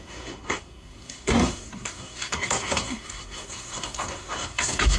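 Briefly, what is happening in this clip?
Scattered rustling, light knocks and clicks as small wallets and pouches are picked up and handled in a small room, with some breathing.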